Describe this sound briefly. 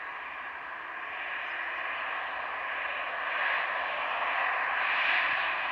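Airbus A320's twin CFM56 turbofan engines: a steady high whine at low thrust while the jet turns on the runway.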